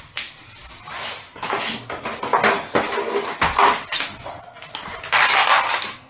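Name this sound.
clatter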